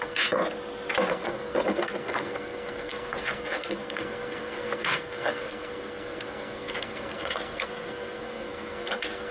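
Irregular clicks, knocks and rattles of circuit boards, wiring and fittings being handled and seated inside a wooden stereogram cabinet during reassembly, with the loudest knocks about half a second, a second and a half and four and a half seconds in. A steady faint hum runs underneath.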